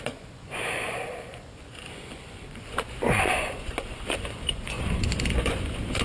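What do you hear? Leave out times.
Mountain bike rolling on a dirt singletrack: scattered clicks and rattles from the bike as it gets moving.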